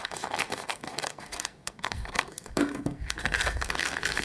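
Plastic packaging bag crinkling as it is cut open with scissors and then handled, a dense rustle of quick clicks, with a few low bumps about halfway through.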